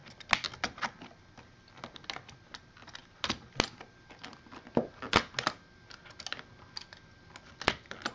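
Irregular light clicks and taps of trading cards and card-box packaging being handled and set down on a tabletop, a few sharper knocks among them.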